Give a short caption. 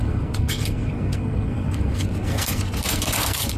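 Light clicks and taps of glass and plastic food containers and fruit being handled.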